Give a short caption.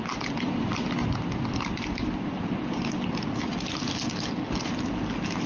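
Plastic courier mailer bag being torn open and handled.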